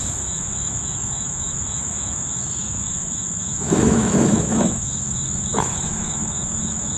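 Insects trilling: one high, steady buzz, with a second, lower insect chirping in a fast, even pulse. A short rustle of handling comes about three and a half seconds in, and a single click about two seconds later.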